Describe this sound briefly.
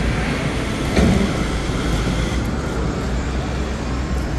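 City street ambience.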